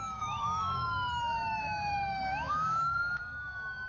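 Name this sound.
siren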